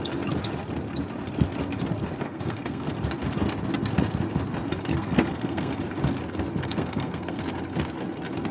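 Hand-cranked two-frame stainless steel honey extractor spinning hard, its crank gearing giving a steady rattling whir with many small clicks. The spinning frame is throwing honey out against the drum walls.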